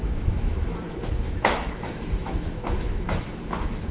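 A child jumping in place in flip-flops on a hard floor: a sharp slap about one and a half seconds in, then rhythmic slaps about three a second.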